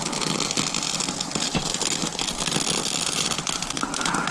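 Small stick fire just lit in a stainless-steel wood-burning camp stove, crackling faintly and irregularly as the kindling catches, with a few sharper pops toward the end.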